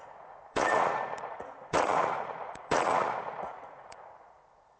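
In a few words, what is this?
pistol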